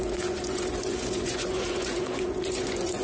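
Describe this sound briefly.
Hands squeezing and kneading wet gym chalk soaked in water with dissolved Disprin tablets: wet squishing with many small irregular crackles. A washing machine hums steadily underneath.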